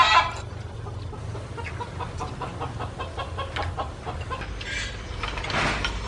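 Chickens clucking, with one loud squawk near the start followed by a run of short clucks.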